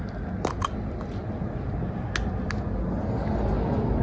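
Small hand-handling noises on a motorcycle clutch master cylinder reservoir as its cover and rubber diaphragm come off: a few light clicks, two close together near the start and two more past the middle, over faint background hiss.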